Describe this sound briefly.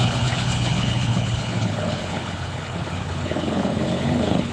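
Road traffic on a steep, wet mountain hairpin: motorcycle and car engines running as they pass close by.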